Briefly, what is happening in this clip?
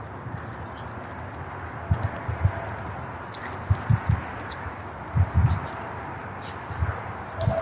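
A large group of guinea pigs feeding on the ground, with faint munching and rustling.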